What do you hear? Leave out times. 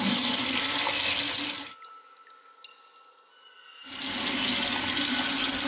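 A water tap running into a sink in two spells.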